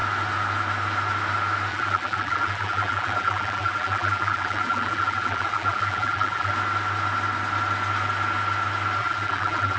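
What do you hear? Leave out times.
Metal lathe running steadily, giving a constant low motor hum and a steady high whine.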